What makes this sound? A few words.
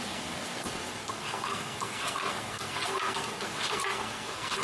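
metal clanking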